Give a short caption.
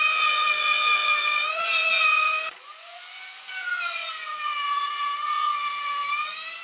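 Electric plunge router cutting a circular groove in pine boards: a steady high-pitched motor whine whose pitch sags and recovers as the bit bites into the wood.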